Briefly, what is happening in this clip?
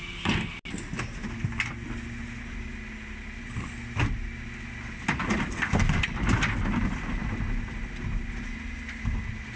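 Dennis Elite 6 refuse lorry running at the kerb while its Terberg OmniDE rear bin lift works, with a steady hydraulic whine. Plastic wheelie bins clank and thump as they are lifted, tipped and shaken empty, the loudest knocks coming in clusters several times.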